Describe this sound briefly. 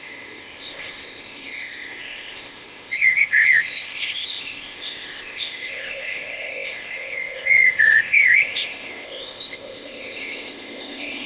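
Several wild birds singing and calling in turn: short chirps, fast trills and sharp down-slurred whistles. A faint steady hum runs underneath.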